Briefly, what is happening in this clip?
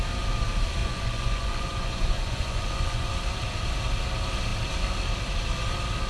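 Steady background rumble and hiss with no distinct events.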